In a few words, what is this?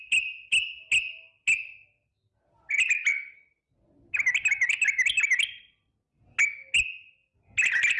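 bulbul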